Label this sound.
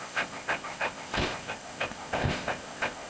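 dog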